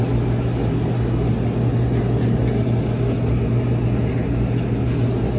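A steady low machine hum, unchanging throughout, with a constant low tone.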